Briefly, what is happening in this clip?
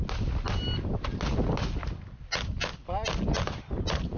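Dan Wesson PM-9 1911 pistol in 9mm firing in rapid strings, often in quick pairs, with short pauses between strings.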